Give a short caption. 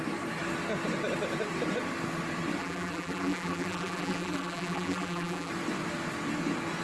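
Heavy machinery at an oilfield well site running in a steady drone with a constant low hum.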